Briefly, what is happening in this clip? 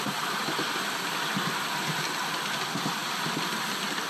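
A 5-inch gauge coal-fired Polly 6 miniature steam locomotive running along the track, heard from just behind its cab: a steady rushing noise with frequent small clicks and knocks.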